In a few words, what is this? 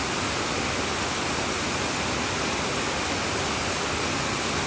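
rain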